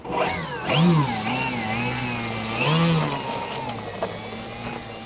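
Brushless electric motor and propeller of an OMP Hobby Edge 540 RC aerobatic plane whining as it is throttled up in surges, about a second in, about three seconds in and again near the end, the pitch rising and falling with each blip while the plane taxis across grass.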